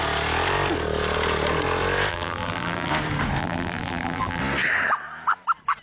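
Small dirt-bike engine running close by, its pitch rising and falling with the throttle. It drops away sharply about five seconds in, and a run of short bursts follows near the end.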